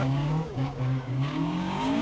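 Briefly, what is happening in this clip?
Rally cars driven flat out on gravel forest stages, several passes one after another: engines revving up and dropping back repeatedly through gear changes and corners.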